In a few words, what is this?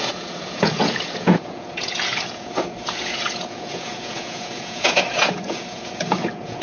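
water pouring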